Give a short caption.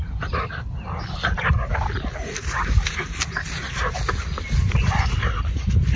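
Two dogs play-fighting, with many short, irregular dog vocalizations through the scuffle over a steady low rumble.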